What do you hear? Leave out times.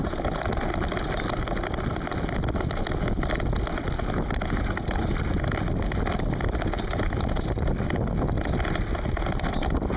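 Continuous rumble and rattle of a camera riding on a mountain bike over a rough, stony trail, with tyres crunching on gravel and wind buffeting the microphone.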